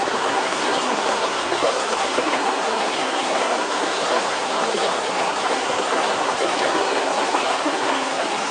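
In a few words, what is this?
stream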